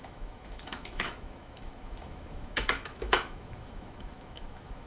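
Computer keyboard keystrokes: a few scattered key clicks, with a quick burst of several strokes about three seconds in.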